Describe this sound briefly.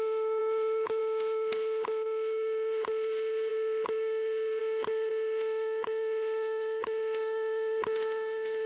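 WWV shortwave time-signal broadcast heard on a portable shortwave radio.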